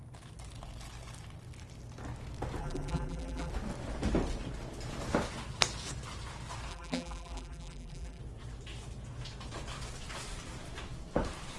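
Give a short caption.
Scattered light clinks, knocks and rustles of food and packaging being handled at a kitchen counter, over a low steady hum.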